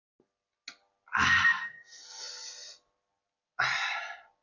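A man's heavy breaths while eating rice porridge from a spoon: a small click, then a loud breath trailing off into a soft hiss, and a second loud breath out near the end.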